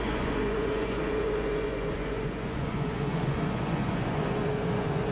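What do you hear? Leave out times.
Large Claas Xerion tractors working a silage pit: heavy diesel engines running steadily under load, with a strong steady whine throughout.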